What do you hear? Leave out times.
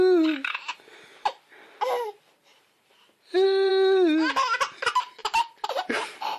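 Baby laughing in fits of giggles and belly laughs, set off by a repeated odd noise.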